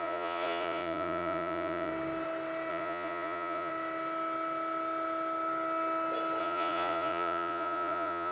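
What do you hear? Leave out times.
Ship's deck crane running, heard from inside the operator's cab: a steady machine whine held at one pitch.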